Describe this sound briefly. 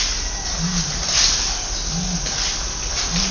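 Spotted dove cooing: low coos, some short and two of them longer drawn-out phrases that dip in pitch.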